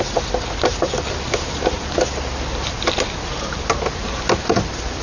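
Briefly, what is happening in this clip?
Screwdriver clicking and tapping as screws are driven into a mass airflow sensor on an engine's air intake.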